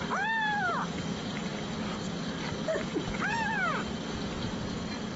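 Four-week-old Siamese kitten meowing twice, about half a second in and about three and a half seconds in. Each is a short, high meow that rises and then falls in pitch.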